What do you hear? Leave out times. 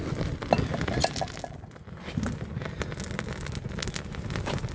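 Wax burning and boiling out of lost-wax moulds just filled with molten aluminium: a sizzling, crackling hiss full of small pops.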